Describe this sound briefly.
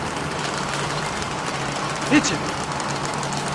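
Steady running noise of a paper-bag-making machine, an even mechanical hum and rattle with no change in pace.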